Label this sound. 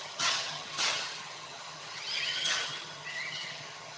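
monkey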